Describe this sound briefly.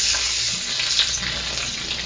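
Dried anchovies (ikan bilis) frying in hot oil in a wok: a steady sizzle with many small crackles as they are fried until crisp, stirred with a silicone spatula.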